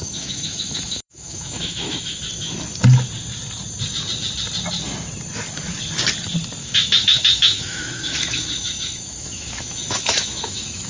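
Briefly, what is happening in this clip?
Steady high-pitched insect drone with several short trains of rapid chirps.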